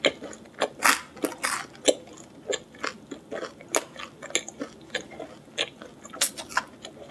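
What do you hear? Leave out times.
Close-up chewing of a crispy fried chicken strip: a dense run of small crunches and wet mouth clicks.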